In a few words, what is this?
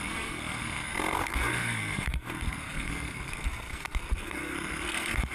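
motorcycle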